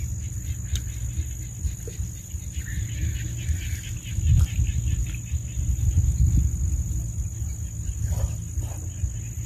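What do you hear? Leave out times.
Insects chirring in the field, one steady high unbroken note, over a low rumble.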